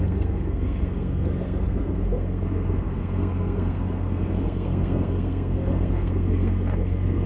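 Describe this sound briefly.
Boat engine idling, a steady low drone that holds one pitch throughout, with a few light clicks now and then.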